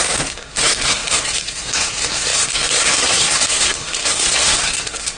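Thin plastic bag crinkling and rustling in irregular bursts, with a few louder crinkles, as a plastic model kit sprue is worked out of its bag.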